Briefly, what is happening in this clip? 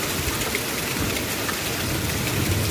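Hail and rain falling steadily on a street and nearby surfaces, a constant hiss.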